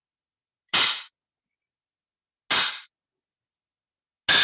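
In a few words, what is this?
wooden clapper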